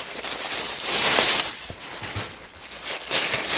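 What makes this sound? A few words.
plastic packaging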